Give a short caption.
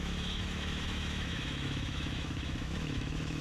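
Off-road trail motorcycle engine running under way, its pitch rising and falling over and over as the throttle opens and closes.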